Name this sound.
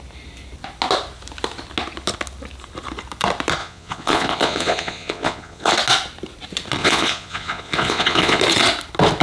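plastic packaging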